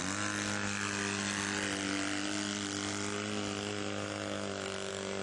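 Off-road vehicle engine running at a steady speed, cutting in abruptly a moment in and then holding an even pitch.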